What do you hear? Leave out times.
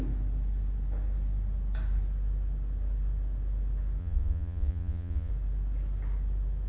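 A steady low rumble, with a few faint clicks and taps as a seatpost and saddle are handled and fitted into a road bike's frame.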